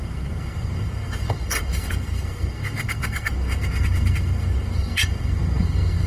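Light clicks and taps of hand tools during bench work, trimming a clay piece: a few taps, then a quick even run of ticks about halfway through, and one sharper, louder tap near the end, over a low steady hum.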